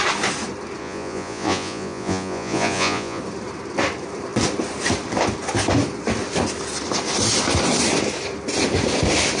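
Cardboard cartons being handled and stacked: scattered short knocks and scrapes, with a longer scraping, rustling stretch about seven and a half seconds in.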